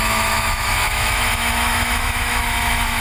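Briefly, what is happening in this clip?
Yamaha R6's inline-four engine running at road speed, its pitch rising and falling gently with the throttle, under heavy wind rumble on the microphone.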